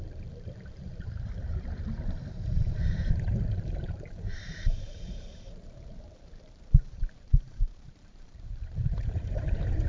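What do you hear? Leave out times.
Scuba diver breathing underwater through a regulator: a short hiss on each inhale.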